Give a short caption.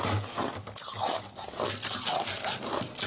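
Thick freezer frost being bitten and chewed close to the microphone: a rapid, irregular run of crisp crunches.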